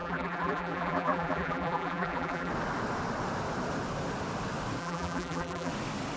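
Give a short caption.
Rushing water of a fast-flowing stream close to the microphone: a loud, steady rush.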